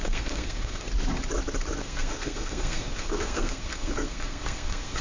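Asvine P20 fountain pen's stiff fine nib scratching faintly across notebook paper in short strokes as words are handwritten, with a couple of light clicks near the start.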